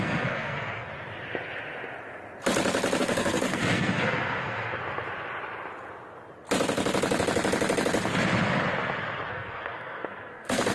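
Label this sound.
machine gun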